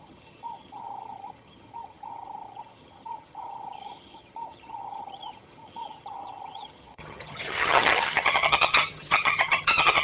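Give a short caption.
Feral pigeons cooing softly, a dozen or so short coos repeated at an even pace.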